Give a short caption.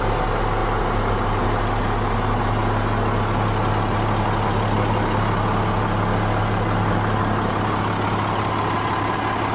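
2001 International digger truck's diesel engine idling steadily.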